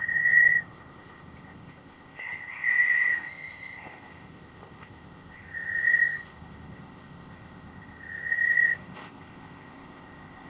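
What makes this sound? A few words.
macaque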